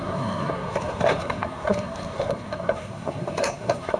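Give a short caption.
Irregular clicks, taps and rubbing of hard plastic as a white LED ceiling light fixture is handled.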